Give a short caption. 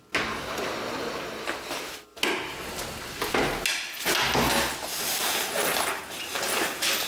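A sliding glass door being unlatched and opened.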